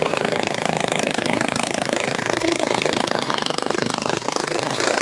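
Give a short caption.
Racing lawn mower engines running at speed around a dirt track, their pitch shifting up and down as the mowers lap and change throttle.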